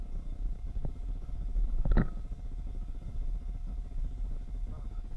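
Wire shopping cart being pushed across a store floor, a steady low rumble and rattle close to the camera, with one louder clunk about two seconds in.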